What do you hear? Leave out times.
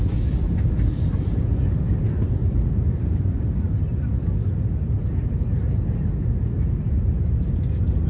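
Airbus A319 on its takeoff roll and lift-off, heard from inside the cabin over the wing: a loud, steady, low rumble of the jet engines at takeoff thrust.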